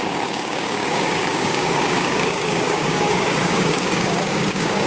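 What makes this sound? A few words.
race car engine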